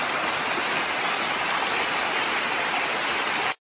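Mountain stream flowing over rocks, a steady rush of water. Near the end it cuts out completely for a moment, then resumes.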